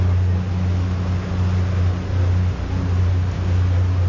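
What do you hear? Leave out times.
Small passenger ferry's engine running at a steady, even drone, with a hiss of water and wind under it.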